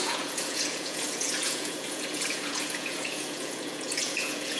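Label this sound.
pouring water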